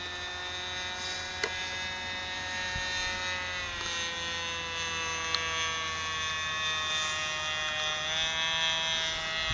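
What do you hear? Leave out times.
Motor of a radio-controlled model aeroplane droning high overhead, its pitch drifting slowly down and up as the plane flies around.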